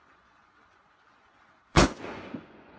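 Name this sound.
rifle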